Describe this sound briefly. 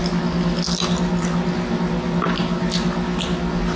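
Close-miked chewing of food (noodles and pizza), with small wet mouth clicks and smacks over a steady low hum.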